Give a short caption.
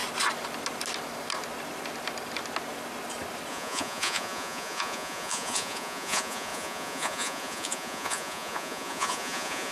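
Irregular small clicks and taps, about a dozen spread unevenly, from hands handling small hard computer parts and cable connectors, over a faint steady hum.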